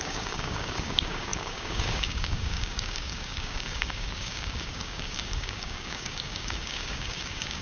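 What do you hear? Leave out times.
Breaded chicken deep-frying in hot oil in a skillet: a steady sizzle like rain, with small crackles.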